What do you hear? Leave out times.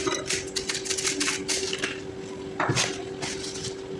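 Fried shallots shaken from a small glass jar onto a plate of noodles.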